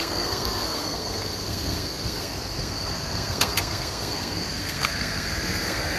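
Insects droning in one steady high-pitched note over a low, even rumble, with a couple of faint clicks around the middle.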